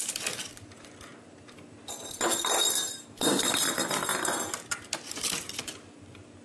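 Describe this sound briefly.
Scattered light taps, clicks and clinks of a budgerigar moving about and pecking among its perch and toys, coming in short bursts.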